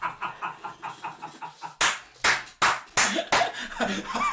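A man laughing hard in rapid bursts, then about five sharp smacks in quick succession, like hands clapping or slapping, about two seconds in.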